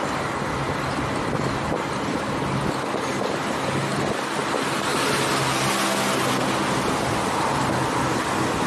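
Steady road and traffic noise heard from a moving bicycle. A motor vehicle passes, loudest about six seconds in, then fades.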